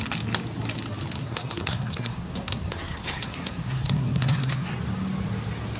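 Crunchy snack chips being chewed close to the microphone: irregular crisp crunches, with a low steady hum underneath.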